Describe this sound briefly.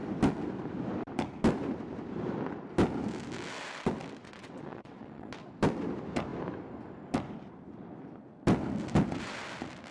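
Aerial fireworks display: shells bursting in quick, irregular succession, many sharp bangs over a continuous noisy wash.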